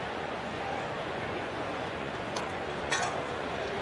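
Steady ballpark crowd murmur, with a sharp knock about three seconds in as a pitched baseball strikes the batter, a fainter click coming just before it.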